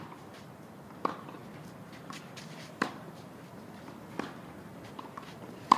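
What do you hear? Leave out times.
Tennis ball being struck back and forth with rackets on a clay court.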